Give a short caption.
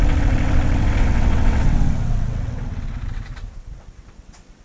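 Kioti CK2610 compact tractor's three-cylinder diesel engine running steadily.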